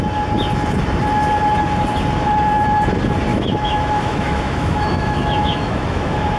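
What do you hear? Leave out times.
Steady outdoor rumble with a thin, unwavering high hum running through it, and short high chirps of birds now and then.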